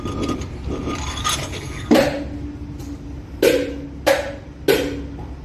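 A single cylinder head of a WD615 truck diesel being worked down over the head studs onto the block: metal scraping and rubbing, then about five sharp metal clanks, each with a short ring, as it knocks against the studs and settles.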